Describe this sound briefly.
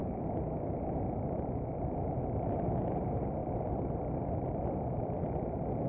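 A road vehicle driving along a street, with a loud, steady rushing noise from its motion.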